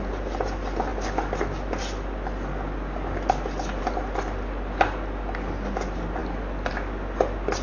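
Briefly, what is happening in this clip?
Metal spoon stirring a thick mango and semolina batter in a steel bowl, with scattered light clicks of the spoon against the bowl over a steady low hum.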